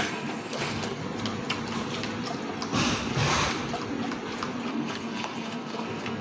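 Fish sauce poured in a steady stream into a stainless steel bowl, splashing and filling, with a louder gush about two and a half seconds in.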